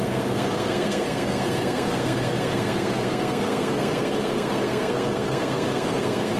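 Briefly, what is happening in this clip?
Steady engine-room machinery drone: running diesel generators and ventilation, a constant hum with several steady tones and no change in level.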